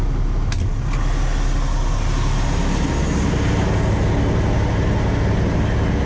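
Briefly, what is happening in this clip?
Highway traffic passing close by: a loud, steady low noise of vehicles going past.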